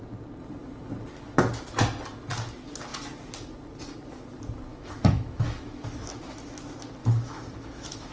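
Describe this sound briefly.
Handling noise: a scattered series of light clicks and knocks as hard plastic card holders are picked up and set down on a tabletop, over a faint steady hum.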